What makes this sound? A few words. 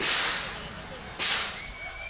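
crack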